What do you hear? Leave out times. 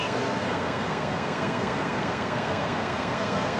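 Ocean surf: a steady rush of breaking waves and whitewater, growing slowly louder.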